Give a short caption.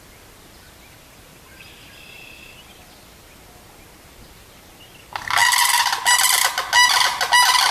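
Pair of sandhill cranes calling together, heads thrown back.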